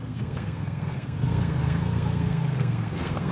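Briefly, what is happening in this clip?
Lifted Toyota Tacoma pickup crawling down a granite slab in four-wheel-drive low range. The low engine rumble rises and falls with the throttle and grows louder as the truck comes closer, with scattered clicks and crunches of tyres on rock.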